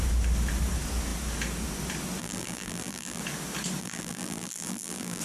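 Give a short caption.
Small clicks and taps of a cable connector being turned and tried against a mating connector on a power-supply box: a few scattered ticks.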